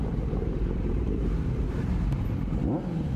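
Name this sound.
motorcycle engine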